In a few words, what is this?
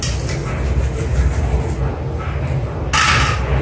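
dough handling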